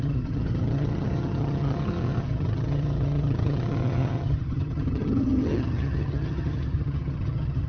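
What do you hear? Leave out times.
Enduro dirt bike engine running with the throttle opened and closed over and over, its pitch rising and falling, with knocks and clatter from the bike on rough trail.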